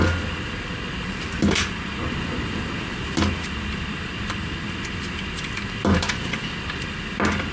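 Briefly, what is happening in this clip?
Snap-off utility knife cutting through a bar of soap.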